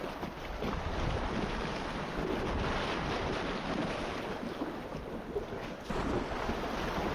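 Rushing, splashing river water around an inflatable kayak running a small riffle, with wind buffeting the microphone.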